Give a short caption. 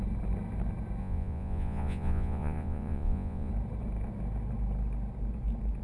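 Cabin noise inside a 2011 Subaru STI at about 40 mph with the windows closed and the A/C on: a steady low rumble of engine and tyres under the hum of the air conditioning.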